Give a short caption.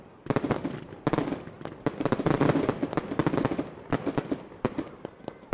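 Professional fireworks going off in rapid series of sharp launch shots and bursts.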